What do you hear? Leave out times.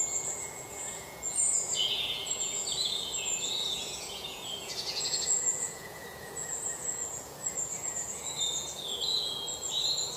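Birds chirping and trilling outdoors, with insects, over a faint steady background.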